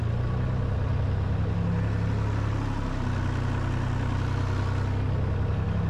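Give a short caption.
Fiat Someca 500 tractor engine running while ploughing, with its speed changing.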